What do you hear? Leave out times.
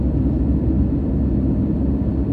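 Airbus A320 cabin noise on final approach, heard from inside the cabin near the front: a steady rumble of airflow and jet engines with a faint steady whine above it.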